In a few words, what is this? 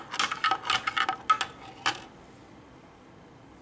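spoon in mug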